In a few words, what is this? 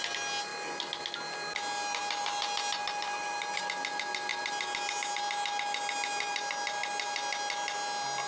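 hammer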